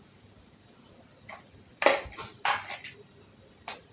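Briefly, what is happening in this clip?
A handful of short rustles and light knocks from things being handled and set into a packed suitcase.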